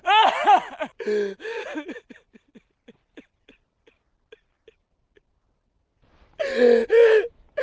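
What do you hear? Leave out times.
A man's voice crying out in a few long, pitched wails.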